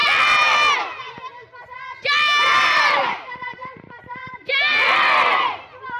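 Crowd of schoolchildren shouting a patriotic slogan in unison, call and response: three loud group shouts about two seconds apart, with a single child's voice leading the call in the gaps between them.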